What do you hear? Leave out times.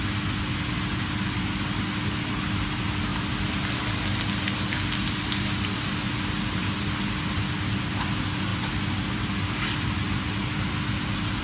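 Hot oil sizzling steadily in a frying pan as pappadoms are deep-fried, over a steady low hum.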